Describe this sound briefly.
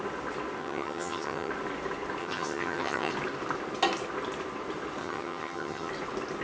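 Tomato and pepper sauce bubbling at a steady simmer in a stainless steel pot.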